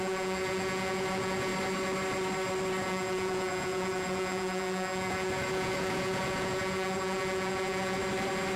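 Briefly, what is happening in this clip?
A model C-124 Globemaster's motors and propellers droning steadily in flight, heard from a camera on the wing. Several close pitches beat against each other.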